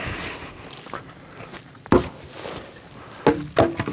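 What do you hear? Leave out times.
Footsteps on a dry pine-forest floor while a long dry fallen branch is carried and dragged along.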